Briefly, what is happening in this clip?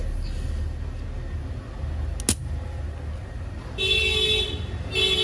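A spring-loaded desoldering pump snaps a few times as solder is sucked off a circuit board, over a steady low rumble of passing road traffic.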